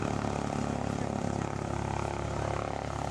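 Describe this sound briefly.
Cessna 140's four-cylinder aircraft engine and propeller running steadily, heard from inside the small cabin.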